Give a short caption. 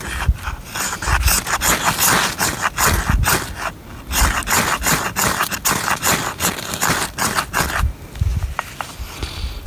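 A ferro rod scraped hard and fast with a striker, over and over in runs, throwing sparks to light fire tinder.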